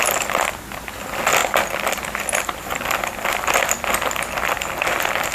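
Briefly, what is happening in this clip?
Sticks of white chalk clicking and clattering against one another as a hand stirs and rummages through a bowlful of them.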